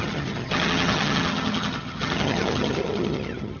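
Dense, rattling, crackling noise with a few falling sweeps as the track's outro fades out. It surges up again about 0.5 and 2 seconds in, then dies away near the end.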